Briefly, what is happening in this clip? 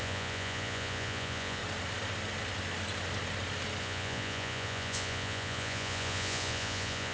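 Rear-loader refuse truck's diesel engine idling steadily, with a few faint clicks.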